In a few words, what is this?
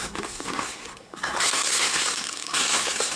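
bubble wrap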